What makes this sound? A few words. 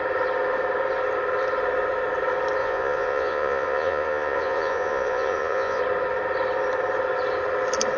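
hydraulic pump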